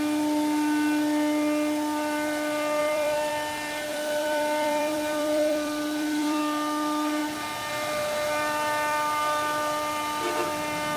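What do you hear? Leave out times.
CNC router spindle running at a steady high whine that holds one pitch, as its bit carves into a wooden door panel.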